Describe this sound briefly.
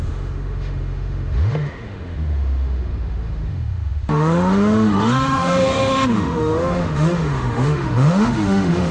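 Snowmobile engines idling.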